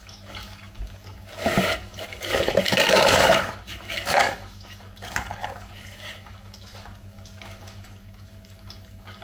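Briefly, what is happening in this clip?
French fries tipped out of a bowl into a cardboard tray.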